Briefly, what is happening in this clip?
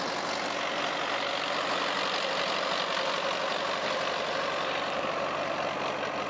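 Lamborghini tractor engine running steadily under load while pulling a two-furrow mouldboard plough through soil.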